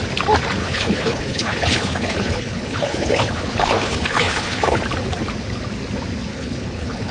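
Shallow stream water sloshing and splashing softly in short bursts as hands grope through the muddy bottom and legs shift in the water, over steady wind noise on the microphone. The splashes come thickest in the first half and thin out later.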